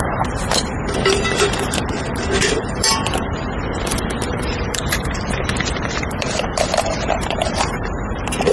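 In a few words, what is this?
water pouring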